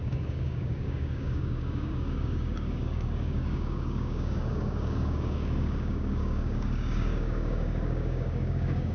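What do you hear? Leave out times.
Motorcycle engine running steadily at low speed in slow traffic.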